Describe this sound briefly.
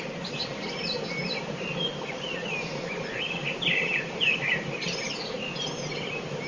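Small birds chirping and twittering, faint, with many short calls overlapping throughout, over a steady low hum.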